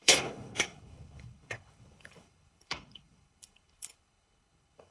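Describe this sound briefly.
Irregular clicks, taps and rustles of hands working on furnace wiring and connectors, with a few sharper knocks.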